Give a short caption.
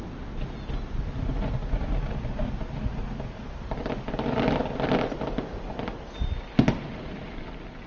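Aerial firework shells bursting in the distance: a handful of sharp bangs.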